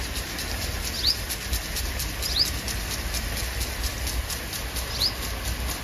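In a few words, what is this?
bird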